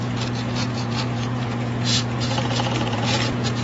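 Kitchen knife slicing through the skin and flesh of a ripe mango, a few soft scratchy cuts, over a steady low hum.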